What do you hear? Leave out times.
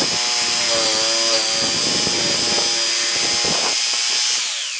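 Corded Makita jigsaw cutting into a thick wooden board.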